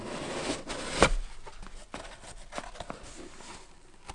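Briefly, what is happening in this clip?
Scissors cutting through the tape seal on a cardboard box.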